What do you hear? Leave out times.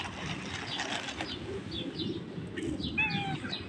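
Small birds chirping: short high chirps scattered throughout.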